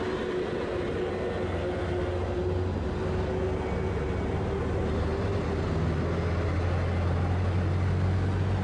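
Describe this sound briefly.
Heavy loaded diesel dump trucks climbing a hill under load, their engines running with a steady drone as a Mitsubishi Fuso dump truck passes close.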